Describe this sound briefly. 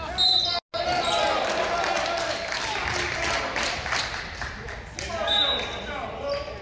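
Basketball dribbled on a hardwood gym floor, with repeated bounces, sneaker squeaks and players' and spectators' voices echoing in the gymnasium.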